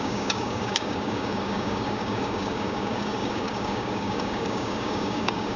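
Noodles and scrambled eggs sizzling in a stainless steel pan while a wooden spoon stirs them. There are a few light clicks of the spoon against the pan over a steady low hum.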